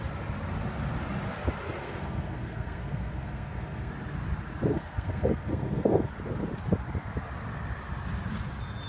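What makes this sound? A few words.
cab chime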